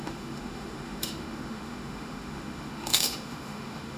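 A tortilla chip bitten with a short crunch about three seconds in, after a faint single tick about a second in.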